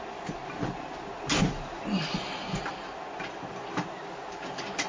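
Metal knocks and clicks from bolting a heavy unit onto Unistrut: one loud knock about one and a half seconds in, then a few lighter clicks and taps.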